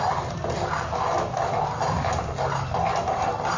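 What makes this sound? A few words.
whisk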